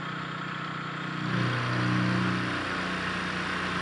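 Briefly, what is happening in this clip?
Milling machine running with a 3/8-inch end mill cutting a notch into the rim of a ductile iron gland nut.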